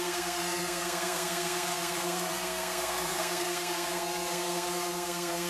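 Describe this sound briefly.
DJI Phantom 3 Advanced quadcopter's four motors and propellers running.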